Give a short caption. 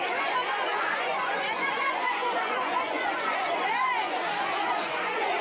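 Crowd of many people talking over one another at once in a heated argument.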